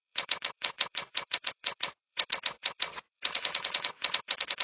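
Typewriter keys clacking in quick runs of keystrokes, about seven or eight a second, with a couple of short pauses. It starts about half a second in.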